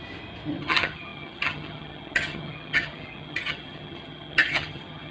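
Fork pushing chicken pieces through breadcrumbs and scraping on a ceramic plate: about seven short, scratchy strokes with pauses between them.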